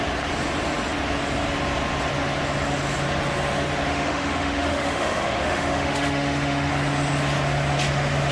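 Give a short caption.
Steady low mechanical hum with a few fainter steady tones above it, unchanging for the whole stretch.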